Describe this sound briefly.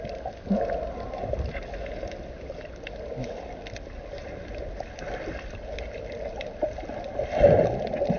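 Muffled water sloshing and gurgling heard through a submerged camera, with occasional low thumps and swishes as the camera moves through the water.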